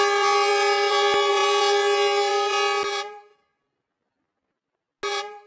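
Diesel locomotive's air horn sounding one long, steady blast of about three seconds, then a short second blast near the end.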